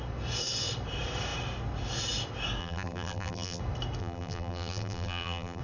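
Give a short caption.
A person eating a boiled dumpling from a spoon: mouth and chewing sounds with short hissing breaths through the mouth.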